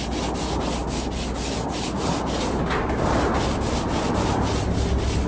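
Steady scrubbing of a rust-stained surface just treated with a descaler. It is a continuous rubbing noise with a low hum underneath.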